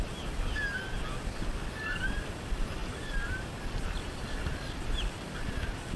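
Short bird chirps, a few of them spaced about a second apart, over an uneven low rumble of wind on the microphone.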